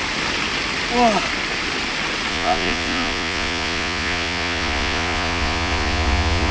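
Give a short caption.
A small camera drone in flight.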